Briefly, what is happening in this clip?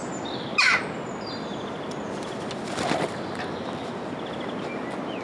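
Jackdaws calling.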